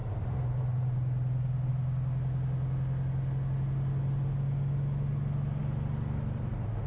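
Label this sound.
truck engine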